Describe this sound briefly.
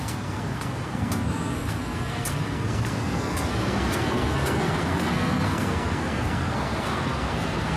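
Steady road traffic.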